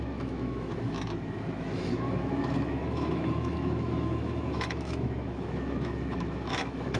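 Jeep Wrangler driving off-road over rough, muddy ground, heard from inside the cab: a steady engine hum with clattering from the vehicle, and a few sharp knocks in the second half.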